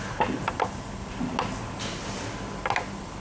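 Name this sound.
clicks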